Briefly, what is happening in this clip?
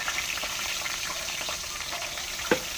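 Strips of pork fat deep-frying in hot oil in an aluminium wok.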